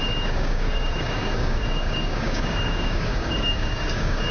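A vehicle's reversing alarm beeping, a high tone repeating about once a second, over the low rumble of city traffic.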